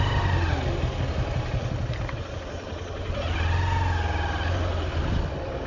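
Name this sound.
motorcycle engine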